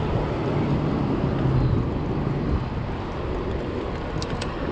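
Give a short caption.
A motor vehicle's engine running steadily.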